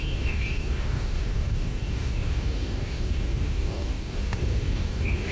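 Steady low wind rumble with small birds chirping now and then; about three-quarters of the way in, a single light click of a putter striking a golf ball.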